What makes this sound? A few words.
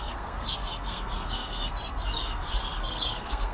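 bird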